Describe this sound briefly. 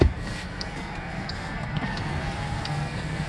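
Steady whooshing hum inside a 2017 Jeep Grand Cherokee, with a few sharp clicks.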